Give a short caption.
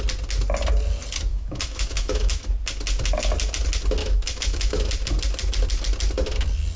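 Typewriter keys clacking in quick, steady runs of strokes.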